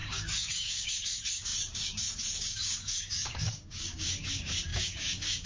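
A flock of budgerigars chattering: a dense, continuous stream of short, sharp chirps and calls from many birds at once.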